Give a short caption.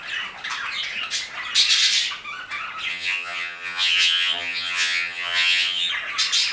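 A flock of budgerigars chattering, many overlapping chirps and calls at once.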